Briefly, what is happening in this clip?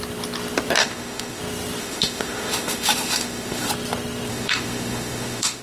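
A screwdriver working the small screws out of a laptop hard drive's metal caddy.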